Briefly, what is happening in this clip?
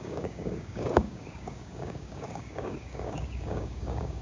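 Fingertips rubbing and brushing close to the microphone in soft, uneven strokes.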